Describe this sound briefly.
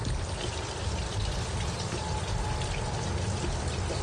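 Steady hissing noise with a few faint clicks as a small wire and screw are handled on an outboard motor's cylinder head.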